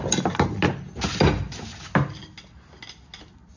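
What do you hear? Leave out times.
Steel flat-blade screwdrivers clinking and tapping against the carrier bearing and housing of a Holden M80 differential as they are worked in as wedges to free the tight bearing.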